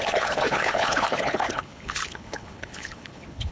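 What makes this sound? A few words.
water splashing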